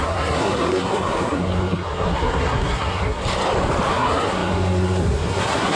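Wind buffeting the microphone in a steady low rumble, with small waves washing onto the sandy shore.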